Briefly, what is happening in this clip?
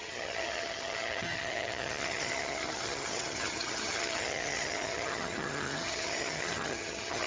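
Vacuum cleaner running steadily.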